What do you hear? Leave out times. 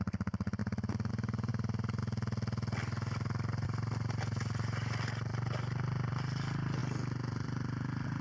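Quad bike engine pulling a sled over snow.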